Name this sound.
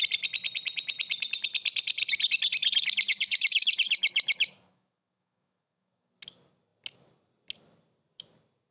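lovebird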